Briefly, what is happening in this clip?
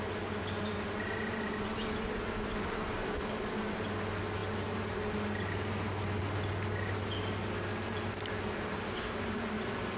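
Honey bees of an opened hive buzzing in a steady drone.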